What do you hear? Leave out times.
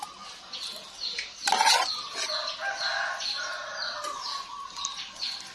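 A metal ladle scraping and clanking in an aluminium pot as pork larb is scooped.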